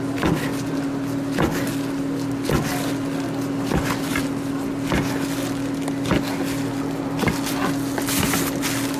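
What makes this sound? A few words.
knife chopping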